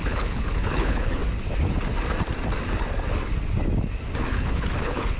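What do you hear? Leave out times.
Downhill mountain bike riding a rough trail: wind buffeting the microphone over the rush of the tyres on dirt, with steady clattering and knocks from the bike over bumps.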